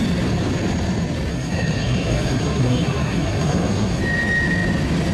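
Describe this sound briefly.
Covered hopper cars of a freight grain train rolling past close by: a steady rumble of steel wheels on rail, with high-pitched wheel squeal coming and going.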